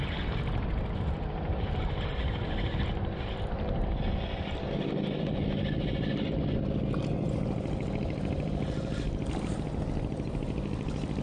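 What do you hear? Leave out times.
Steady hum of a motorboat engine running on the water.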